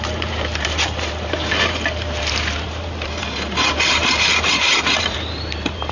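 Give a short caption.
A hand-held folding saw cutting a notch into a sapling pole. It starts with short, light, irregular strokes and a few clicks.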